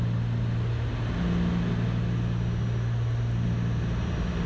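Cabin drone of a Cessna 310's twin piston engines and propellers at approach power on final. It is a steady low hum with a slow, pulsing rise and fall.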